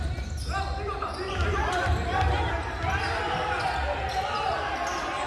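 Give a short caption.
A basketball bouncing on a gym's wooden court among the shouting voices of players and spectators.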